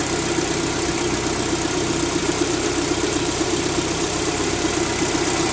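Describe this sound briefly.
Four-cylinder car engine idling steadily just after a cold-weather start on freshly fitted Denso spark plugs. It runs evenly and quietly, 'whispers', with nothing rattling.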